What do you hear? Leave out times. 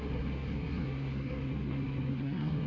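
2023 Yamaha MT-09's 889 cc inline three-cylinder engine pulling away.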